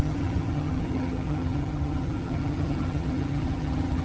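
Steady background hum and hiss with one constant low tone, like a fan running.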